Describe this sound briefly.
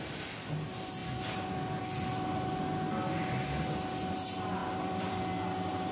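Leifeld metal spinning machine cell running: a steady machine hum with a constant whine through it, and a few short hissing bursts now and then.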